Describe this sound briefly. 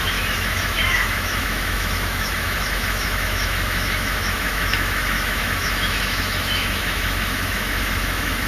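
House finch chicks giving faint, high, thin begging cheeps in short clusters several times while being fed, over a steady low background rumble.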